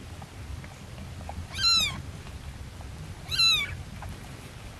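Newborn kitten mewing: three short, high-pitched mews, each rising and then falling in pitch, the last two about two seconds apart.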